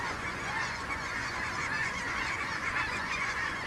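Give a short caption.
A large flock of snow geese calling overhead.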